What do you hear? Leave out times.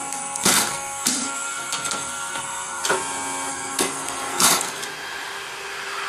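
Risograph TR1510 duplicator's mechanism loading a master sheet onto its ink drum.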